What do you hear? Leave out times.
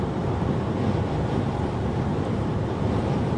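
Steady road and engine noise inside a moving car's cabin: an even, unbroken low rumble.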